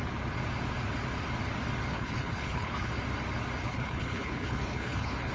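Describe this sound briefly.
Large coach bus engine idling with a steady, unchanging hum.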